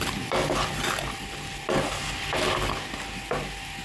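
A wooden spoon stirring small onions and tomato paste frying in oil in a clay pot: a soft sizzle, with about four sharp scrapes and knocks of the spoon against the clay.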